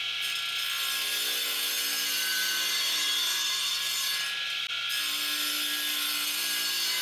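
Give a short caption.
Radial arm saw running and cutting along a long wooden board.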